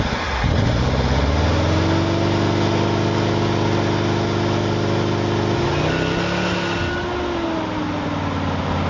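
The engine of a long-abandoned 1979 Ford one-ton truck catches and runs on fuel poured into its carburettor, its speed rising over the first couple of seconds and then holding steady. About six seconds in it stumbles and sags, then settles into a steady run at a slightly lower speed.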